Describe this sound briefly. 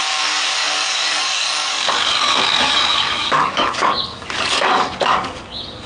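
Angle grinder with a flap disc grinding the edge of a steel lawn mower blade.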